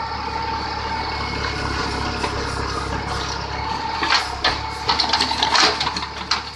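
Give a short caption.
Mahindra 605 Novo tractor's diesel engine running steadily under load while its mounted hydraulic backhoe digs.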